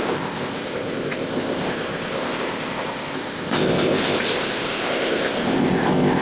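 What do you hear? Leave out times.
Small sea waves surging and washing onto a pebbly shore.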